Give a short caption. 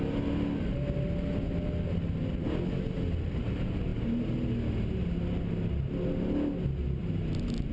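Vortech-supercharged Dodge Challenger SRT8's V8 engine heard from inside the cabin under hard driving. Its pitch rises repeatedly under acceleration and drops at gear changes and lifts.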